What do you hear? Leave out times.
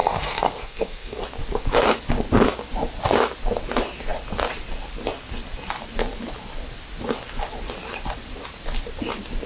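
Close-miked biting and chewing of a nut-studded financier, with irregular crisp crunches as the nuts break.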